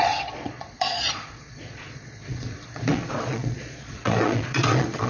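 A couple of sharp metal clinks as rice is tipped from a steel bowl into a steel kadai, then a steel spoon stirring rice in liquid in the pan, scraping and knocking against the metal in the last few seconds.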